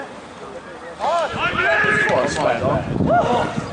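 Players' voices shouting and calling across a football pitch during an attack on goal. The shouts start after about a second of near quiet.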